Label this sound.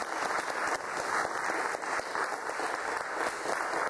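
applause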